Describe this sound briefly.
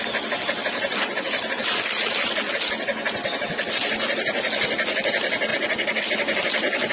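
Puppies suckling from their standing mother dog: irregular wet sucking and smacking clicks with small scuffling noises.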